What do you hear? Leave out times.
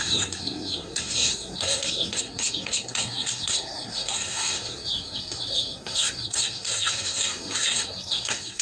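Spoons clinking and scraping on plates while eating, with birds chirping and chickens clucking in the background.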